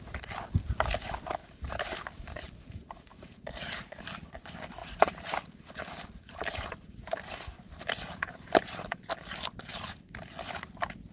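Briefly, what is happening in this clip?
Hands kneading and squeezing minced fish paste in a plastic bowl: a quick, irregular run of short squishing sounds.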